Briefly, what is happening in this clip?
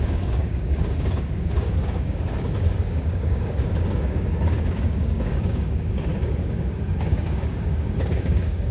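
Freight cars, tank cars and covered hoppers, rolling past close by: a steady heavy rumble with the rapid clickety-clack of steel wheels over rail joints.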